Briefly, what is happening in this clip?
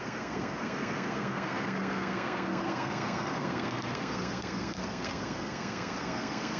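Road traffic going by.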